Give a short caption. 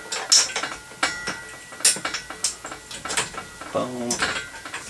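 Irregular handling clicks and knocks of plastic and metal parts as a bike cargo trailer is assembled by hand, with a few sharp clicks.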